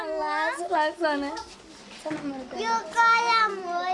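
A girl speaking.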